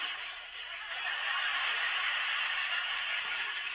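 Sitcom studio audience laughing: a steady wash of crowd laughter.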